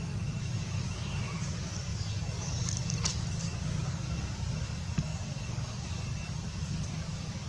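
Steady low outdoor rumble, with a few faint high chirps and a soft click about three seconds in and another click about five seconds in.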